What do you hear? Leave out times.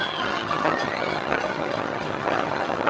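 Vintage passenger carriages rolling past steadily, their wheels clacking over rail joints, with brief high squeals from the wheels.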